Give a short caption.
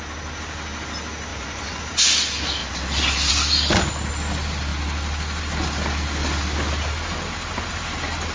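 Garbage truck's diesel engine running steadily, with several sharp air-brake hisses.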